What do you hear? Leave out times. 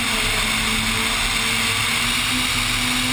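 Peugeot 206 rally car engine held at high revs, driven hard on a special stage. The engine pitch stays mostly level and dips briefly several times at gear changes and lifts, over steady wind and road noise.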